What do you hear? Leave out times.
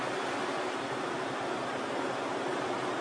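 Steady rushing roar of engine and airflow noise heard from inside a jet aircraft in flight, with a low, even hum underneath.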